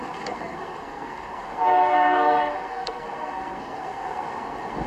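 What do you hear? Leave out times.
Freight train passing at a distance, a steady noisy wash.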